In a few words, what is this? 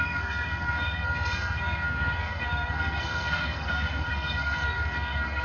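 locomotive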